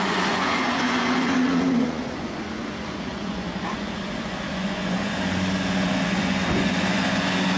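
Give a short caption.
Emergency vehicles, including Mercedes Sprinter ambulances and an emergency doctor's car, driving past one after another.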